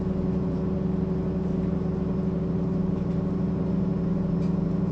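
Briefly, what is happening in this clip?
Engine of a 2003 Mercedes-Benz O 530 G Citaro G articulated city bus idling steadily, its pitch unchanging.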